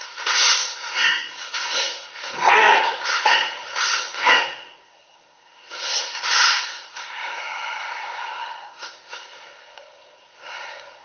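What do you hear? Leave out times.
Karate gi snapping and whooshing with each quick punch, block and turn of the Heian Yondan kata.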